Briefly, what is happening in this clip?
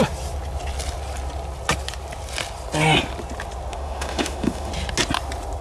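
A hand digging tool chopping into hard, dry, cracked clay mud.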